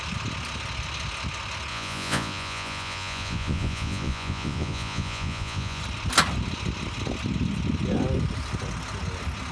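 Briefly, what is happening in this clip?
Box truck's engine idling steadily, with irregular clanks, knocks and rumbles as a loaded pallet is moved on a hand pallet jack across the truck's lowered liftgate and onto the pavement.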